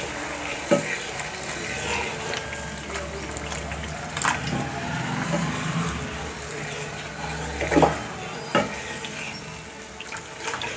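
Wooden spatula stirring a watery tomato-onion masala in a nonstick pan, with a few short knocks of the spatula against the pan. A faint low hum runs under it and stops about two-thirds of the way in.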